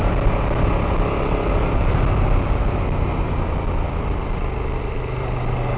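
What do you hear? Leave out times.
KTM adventure motorcycle riding at a steady pace: an even engine drone under wind and road noise.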